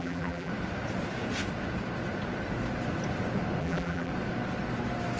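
Interior running noise of a 500-series Shinkansen heard from the passenger cabin: a steady low rumble with a faint whine and a couple of brief clicks.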